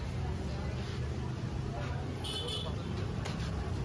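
Steady low rumble like road traffic, with indistinct background voices and a single sharp knock about three and a half seconds in.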